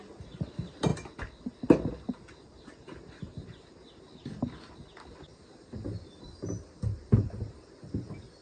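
Scattered light knocks, clatters and scuffs as a chainsaw and tools are handled, picked up and set down, the loudest knock about one and a half seconds in.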